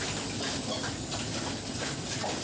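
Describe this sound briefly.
Black native pigs, a sow and her piglets, snuffling and chewing madre de agua leaves in a concrete pen: a steady hissy rustle with many small clicks.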